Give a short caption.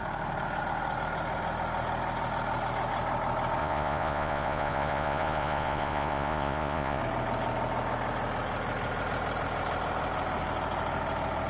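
Diesel engine of a 2001 Peterbilt 379 truck tractor idling steadily.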